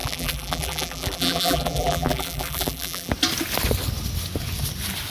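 A freshly landed fish flopping on the grassy bank, giving irregular thumps and knocks. A short vocal sound comes in about one and a half seconds in.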